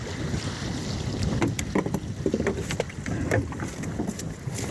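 Wind buffeting the microphone over a small boat's low rumble, with a string of sharp knocks and slaps in the middle as a kingfish is hauled over the side into a fibreglass boat.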